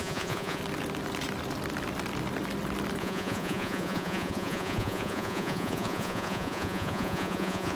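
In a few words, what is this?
rain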